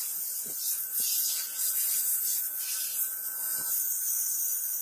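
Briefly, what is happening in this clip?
A few light clicks and taps.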